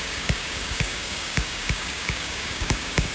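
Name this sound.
stylus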